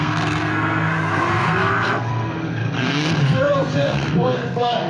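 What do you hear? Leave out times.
Demolition-derby car engines running and revving together, pitch rising and falling, with sudden knocks as the cars collide. Spectators' voices are mixed in.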